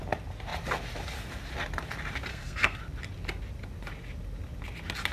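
Pages of a hardcover picture book being handled and turned: a string of short paper rustles and clicks over a low steady hum.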